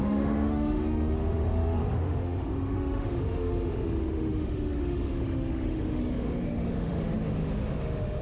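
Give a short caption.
Aprilia Tuono V4 Factory's 65-degree V4 engine at racing speed.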